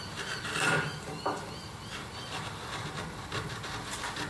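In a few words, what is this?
chisel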